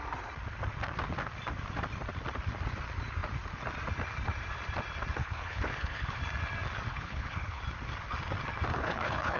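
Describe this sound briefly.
Road and engine noise of a moving car heard from inside the car: a steady low rumble of tyres and engine, swelling louder a few times.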